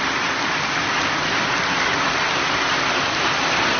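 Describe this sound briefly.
Steady rain falling on garden foliage and ground, an even, unbroken hiss.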